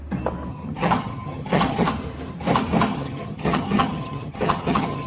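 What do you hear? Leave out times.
CC-330 automatic card cutter running an edge-mode cutting cycle.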